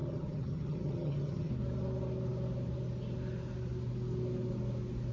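Steady low engine hum at a constant pitch, with no rise or fall.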